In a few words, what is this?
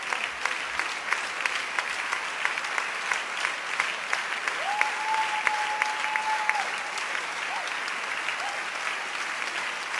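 audience applause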